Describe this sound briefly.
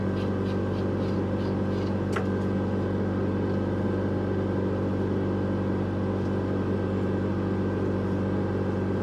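A steady mechanical hum runs throughout.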